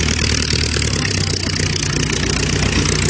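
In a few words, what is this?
aircraft engine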